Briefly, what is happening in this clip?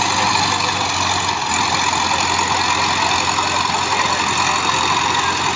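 Two diesel tractor engines, a Sonalika and a Swaraj 744 FE, running steadily and hard, coupled back to back and straining against each other in a tug-of-war pull.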